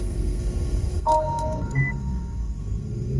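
First-generation Nissan Leaf's chimes: a click about half a second in, followed by a fading two-pitch tone, then short high beeps repeating about every second and a half, over a low steady rumble.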